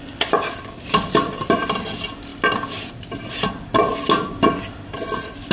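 Wooden spoon scraping and knocking against a metal bowl as sweet trahana is pushed out of it into a clay pot of broth. The knocks come at an irregular pace, several of them leaving the bowl ringing briefly.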